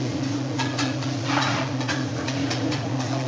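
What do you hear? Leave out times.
Hibachi chef's metal spatulas clacking and scraping on the steel teppanyaki griddle: many quick, irregular strikes over a steady low hum.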